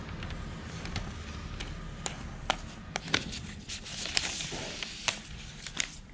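Protective paper wrap rustling as it is peeled off a new tablet, with scattered sharp clicks and taps of handling and a louder rustle about four seconds in, over a steady low hum.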